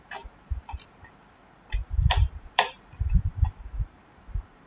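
Irregular soft low knocks with a few sharp clicks: handling noise from working the pen-and-tablet setup while the whiteboard page is scrolled.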